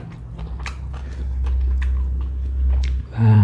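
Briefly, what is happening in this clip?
Close-up chewing and eating sounds, with many sharp crunchy clicks as salted fish and sambal are eaten.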